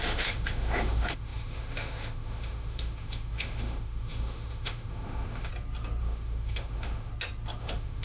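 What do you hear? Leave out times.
Light metal clicks and clinks from small parts being handled and fitted on a Sheldon lathe's cross slide during reassembly.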